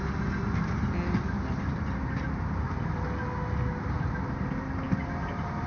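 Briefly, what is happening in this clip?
A recorded city traffic soundscape forms a steady rushing bed throughout. Long held notes from a baritone saxophone and other instruments of a free-improvisation ensemble come and go over it, some low and some higher.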